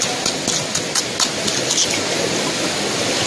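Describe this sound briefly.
Chillies, garlic and salt being pounded in a coconut-shell bowl.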